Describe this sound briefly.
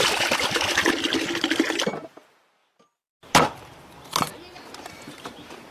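A series of sharp wooden knocks and chopping strikes, about ten in all.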